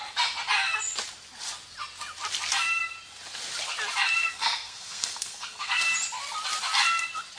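Free-range chickens clucking in short, repeated calls, over dry bamboo leaf litter rustling and crackling underfoot.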